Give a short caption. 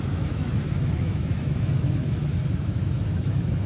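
Steady low rumble with a hiss above it, unbroken and without distinct calls or knocks.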